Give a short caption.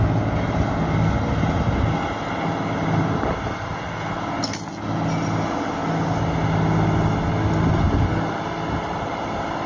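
Large military wrecker truck's engine running steadily under load.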